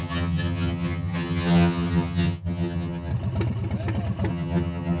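Custom chopper motorcycle engine running at idle, loud and close, with a fast, even pulsing beat. The sound breaks off for an instant about two and a half seconds in and the engine carries on.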